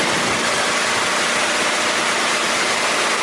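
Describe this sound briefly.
Automatic car wash gantry spraying the car.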